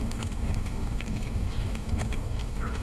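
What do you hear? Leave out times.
Eastern gray squirrel chewing a peanut right at the microphone: quick, irregular crunching clicks over a steady low rumble.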